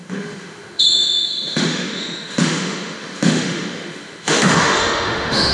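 Squash ball bounced on the hardwood court floor three or four times before the serve, then sharper racket strikes and ball hits on the walls as the rally starts, echoing in the enclosed court. Court shoes squeak on the wooden floor about a second in and again near the end.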